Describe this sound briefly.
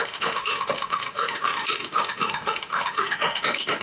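Rapid, irregular light clicking and rustling of medical supplies and plastic packaging being handled with gloved hands.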